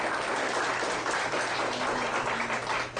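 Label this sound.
audience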